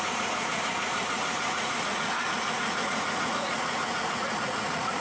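Volvo excavator's diesel engine running steadily.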